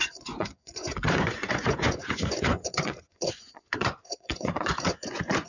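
Packing gear into a plastic storage tote: rustling and a series of irregular knocks and plastic clatter as things are moved about and the tote's lid is set on and pressed shut.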